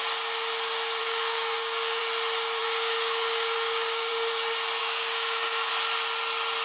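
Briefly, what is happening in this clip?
Porter Cable router motor on a CNC machine spinning up to speed at once and running with a steady high whine while a small V-bit engraves a wooden block.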